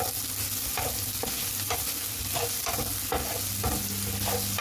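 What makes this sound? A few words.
frying pan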